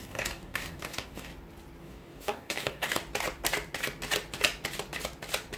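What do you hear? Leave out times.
A deck of tarot cards being shuffled by hand: long runs of quick, crisp card flicks, pausing briefly a few times between bouts of shuffling.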